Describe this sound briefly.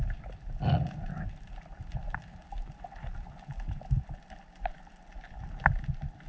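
Underwater sound picked up by a camera in its waterproof housing while swimming over a reef.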